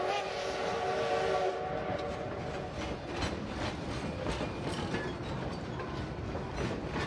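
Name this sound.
steam train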